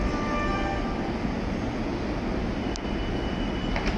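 A stationary 683-series electric limited express train running at a station platform: a steady hum and rumble from the standing train and the station, with a few steady tones fading out in the first second and a sharp click about three seconds in.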